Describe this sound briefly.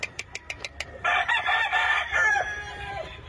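Game roosters crowing.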